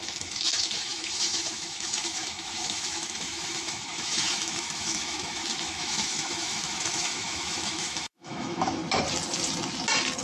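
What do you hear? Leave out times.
Ginger and garlic sizzling in hot oil in a nonstick wok while a spatula stirs and scrapes them. Scattered sharp knocks of the spatula against the pan.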